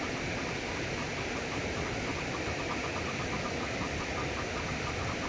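Steady rush of river water pouring over a low weir.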